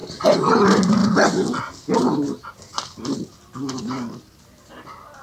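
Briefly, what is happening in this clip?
Dogs growling in rough play.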